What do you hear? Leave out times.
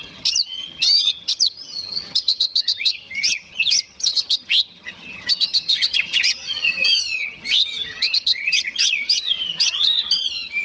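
Oriental magpie-robin singing non-stop in a combative mood: a rapid, varied stream of whistled glides mixed with fast rattling trills and sharp clicking notes.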